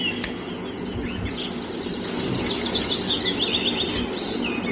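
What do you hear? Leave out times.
Birds singing outdoors.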